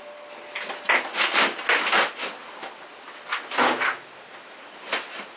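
Window sash being handled and fitted back into a double-hung window frame: a run of knocks, clicks and scraping, one louder knock about three and a half seconds in, then a few lighter clicks as it settles into place.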